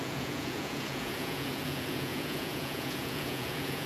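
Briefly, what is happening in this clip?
Heavy rain pouring down steadily: a loud, even hiss that holds without a break.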